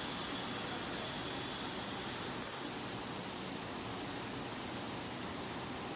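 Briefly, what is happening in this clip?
Aluminium foil printing press running at speed: a steady mechanical running noise of rollers and drives, with a constant high-pitched whine over it.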